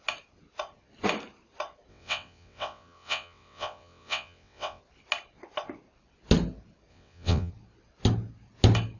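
Steady sharp clicking, about two clicks a second. In the second half come four louder, deeper knocks.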